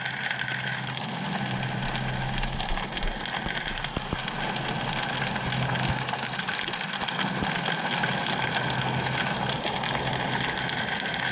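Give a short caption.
Underwater ambience heard by a submerged camera: a steady low hum and a constant higher whine, under a dense crackle of tiny clicks.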